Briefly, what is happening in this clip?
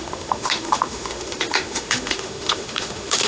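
Electrolyte powder being shaken from a small packet into a glass jar of water.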